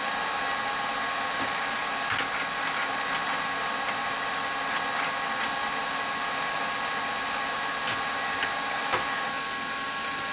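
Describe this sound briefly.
Steady whirring hum of a running TRS-80 Model 4 computer, broken by a few short clusters of keyboard key clicks as menu keys are pressed.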